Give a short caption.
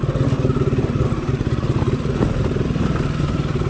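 Motorcycle engine running at a low, steady pitch, with clattering and small knocks from the bike riding over a rough offroad track.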